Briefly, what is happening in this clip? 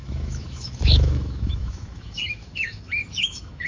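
Small aviary birds, finches and softbills, chirping and calling in scattered bursts.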